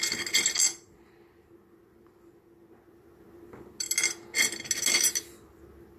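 Pieces of rough opal clinking and clattering against each other and the dish as a hand rummages through the pile, in two short bursts: one at the start and another about four seconds in.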